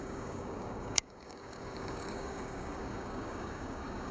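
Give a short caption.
Steady outdoor noise on a boat with a faint steady hum.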